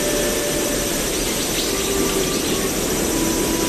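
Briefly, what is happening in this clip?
Background soundtrack: a steady rushing noise under scattered short held notes.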